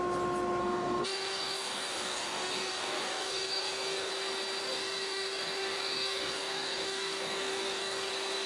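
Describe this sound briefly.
Steady whir of woodshop machinery, a table saw and its dust-collection hose running.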